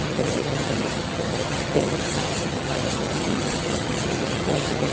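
Marker pen writing on a whiteboard: faint strokes of the tip across the board, with a few light clicks.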